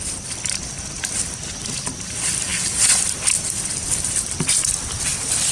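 Dry fallen leaves crackling and rustling under a long-tailed macaque and her clinging infant as they walk, in short irregular crunches that grow busier in the second half.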